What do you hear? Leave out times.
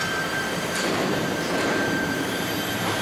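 Automatic air duct production line running: steady machinery noise with a thin steady whine and a few sharp knocks.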